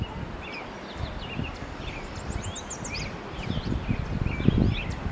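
Small birds chirping in many short, quick high chirps and sweeps over an uneven low rumble that swells about four and a half seconds in.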